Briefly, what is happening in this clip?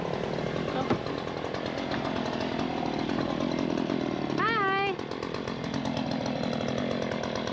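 Gas two-stroke string trimmer running steadily at working speed.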